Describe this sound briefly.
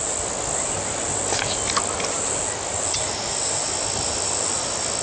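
Insects trilling steadily in a high-pitched, evenly pulsing chorus.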